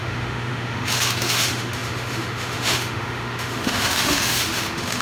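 Rustling of clothing and plastic packaging being handled, in short bursts about a second in, near three seconds and again around four seconds.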